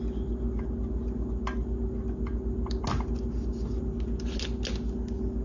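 A few sharp clicks and snaps, the loudest about three seconds in, from small tools and a bench vise being worked around a circuit board, over a steady low hum.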